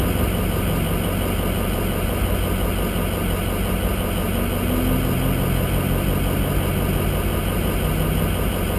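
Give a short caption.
Vehicle engine idling steadily while stopped, a low rumble heard from inside the cab.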